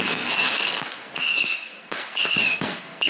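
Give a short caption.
Fireworks crackling and popping in a rapid, unbroken stream, with a high whistle that keeps coming and going.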